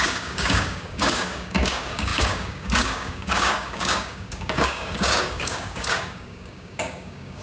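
Handheld electric bottle capper running in a run of short bursts, about two a second, as it screws caps onto plastic drinking-water bottles; the bursts stop about a second before the end.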